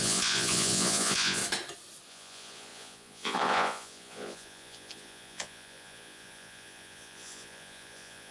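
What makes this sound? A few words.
sewing machine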